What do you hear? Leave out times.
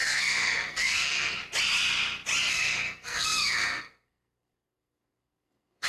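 Giant panda cub squawking: about seven loud, high calls that rise in pitch, one after another.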